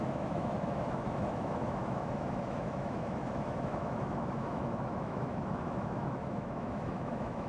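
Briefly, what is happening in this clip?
BMW M240i's B58 3.0-litre turbocharged straight-six and Scorpion resonator- and GPF-delete exhaust under steady load while cruising, heard from inside the cabin along with road noise.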